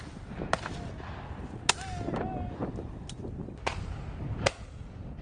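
Shotguns firing along a line of guns at a driven game shoot, about half a dozen shots, some close and some distant, at uneven intervals. Strong wind rumbles on the microphone underneath.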